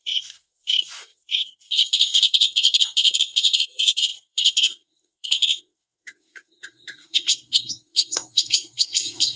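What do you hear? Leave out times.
Long-tailed shrike (pentet) singing. It starts with a string of short, evenly spaced notes, moves into a fast, dense chattering warble.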